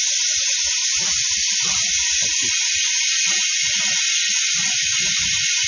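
Compressed air hissing steadily out of an LCD bubble remover's pressure chamber as it vents its pressure at the end of a cycle.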